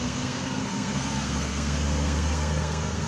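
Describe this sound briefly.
A motor vehicle passing on a nearby road.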